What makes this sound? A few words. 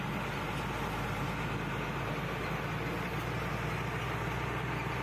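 truck engine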